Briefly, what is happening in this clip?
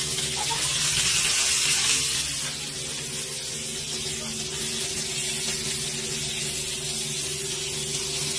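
Sliced meat hits hot oil, chili and garlic in a wok and sizzles loudly.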